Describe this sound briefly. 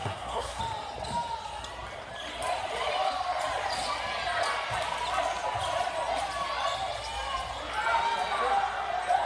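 Basketball game in a gymnasium: steady chatter from the crowd in the stands, with a basketball being dribbled and bouncing on the hardwood court.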